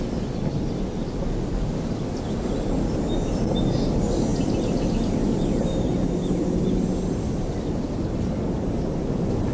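Outdoor ambience: a steady low background rumble, with faint high chirps about two and a half to six and a half seconds in.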